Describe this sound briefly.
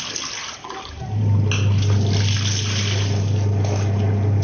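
Clothes being swished and rinsed by hand in a basin as a hose runs water into it: steady splashing and pouring.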